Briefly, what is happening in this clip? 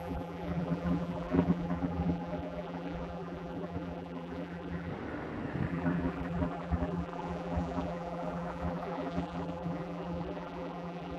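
Airbus A319 jet airliner's CFM56 turbofan engines running at taxi idle.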